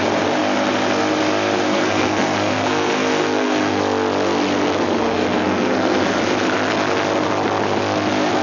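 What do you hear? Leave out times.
Harley-Davidson Sportster V-twin held at high revs through a long burnout, its rear tyre spinning against the pavement in a steady loud drone with a hiss of tyre noise.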